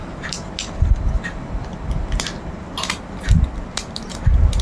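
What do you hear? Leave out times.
A small clear plastic earplug case handled and opened by hand: a string of sharp plastic clicks and taps.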